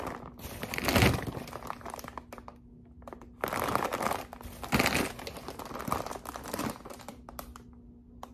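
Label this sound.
plastic bag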